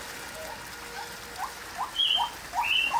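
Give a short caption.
Female white-breasted waterhen calling.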